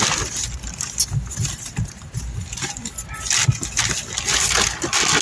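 Plastic produce bags and wrappers rustling and crinkling as a gloved hand rummages through them, in uneven bursts with a few soft knocks.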